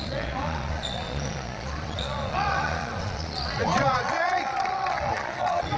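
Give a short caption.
Basketball game on a hardwood gym court: the ball bouncing as players dribble.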